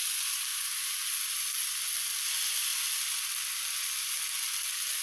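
Steady sizzling of a wok stir-fry as mung bean sprouts are added on top of fried tofu and oyster mushrooms.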